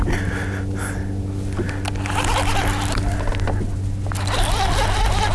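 Baitcasting reel being cranked in stretches, its handle and gears whirring, while a small hooked fish, taken for a bream, is reeled in; a low steady hum runs underneath.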